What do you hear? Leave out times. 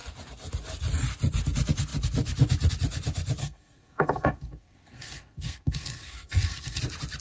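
Quick back-and-forth scrubbing strokes of a tool rubbed over dampened paper laid on a lace doily, pressing the lace pattern into the paper.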